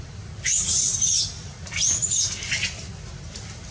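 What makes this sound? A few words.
monkey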